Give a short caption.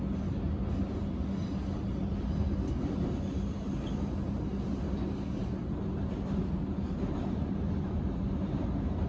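Bombardier R142 subway car running through the tunnel, heard from inside the car: a steady loud rumble of wheels on rail with a constant low hum and a few brief clicks.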